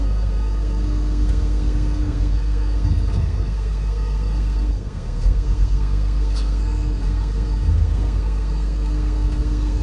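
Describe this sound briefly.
SANY mobile crane's diesel engine running with a steady low rumble, while a hydraulic whine comes in as the telescopic boom section is retracted and its lock engages.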